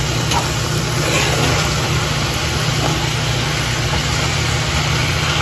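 Blanched green beans and garlic sautéing in a cast-iron pan, a steady sizzle, while a wooden spoon stirs them with a few light knocks.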